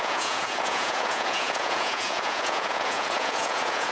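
Fireworks crackling in a fast, dense, continuous run of small pops with no single big bang.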